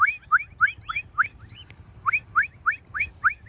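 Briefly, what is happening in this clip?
A person whistling to call back free-flying cockatiels.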